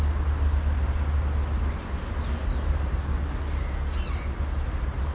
kids are playing behind the bushes, a squeaking tree, young birds in a nest. the sources of these sounds are invisible to me.
(SD702, DPA4060)